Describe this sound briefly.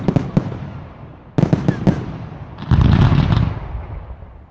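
Fireworks going off in steady succession.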